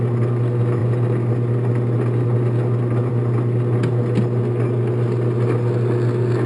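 Late-1950s 10-inch Sheldon metal lathe running steadily with a hum from its motor and gearing, the carriage under lead-screw power feed on a threading pass in PVC stock. Two faint clicks come about four seconds in.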